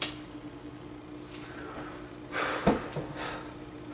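A man breathing in and out in short hissy breaths while smoking a cigarette, with a short thump about three seconds in. A faint steady hum runs underneath.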